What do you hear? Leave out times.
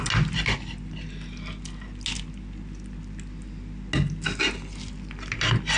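Metal spoon scraping and clinking in an oval aluminium roasting pan while baked potatoes with egg are scooped out onto a porcelain plate, in irregular scrapes and knocks.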